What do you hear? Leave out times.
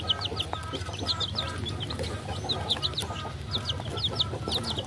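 Baby chicks peeping nonstop.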